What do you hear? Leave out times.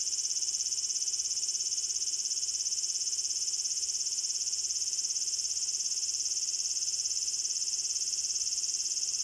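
A cicada singing on the ground close by: one continuous high, buzzing drone.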